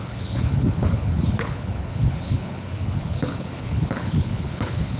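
A ball bouncing on a concrete slab: several separate sharp bounces spaced unevenly, about a second apart, over a steady high buzz in the background.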